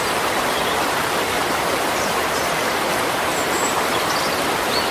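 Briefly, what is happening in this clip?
Steady rushing noise like running water, with a few faint, short high chirps above it.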